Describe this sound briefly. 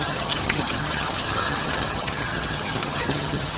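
Bicycles rolling past on an asphalt path.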